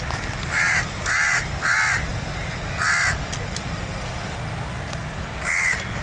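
Crow cawing: four harsh caws in quick succession, then one more a few seconds later, over a steady low background rumble. A single sharp tick comes near the end.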